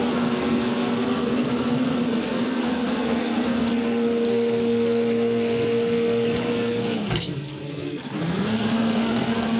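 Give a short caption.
JCB backhoe loader's diesel engine running while the machine drives over a rough track, its steady note rising and falling with the throttle.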